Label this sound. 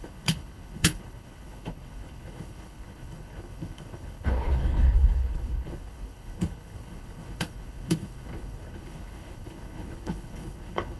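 electric motor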